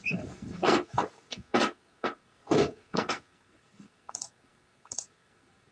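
Sealed cardboard trading-card hobby box being handled and set on a table: a quick string of knocks and clicks, the loudest about two and a half seconds in, then two faint ticks.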